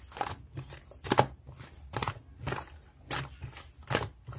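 Hand-played slime squished and stretched, giving irregular crackling clicks, about three or four a second, with the loudest about one and a half seconds in and again near the end.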